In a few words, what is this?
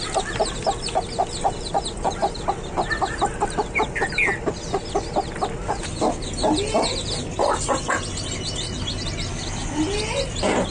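hen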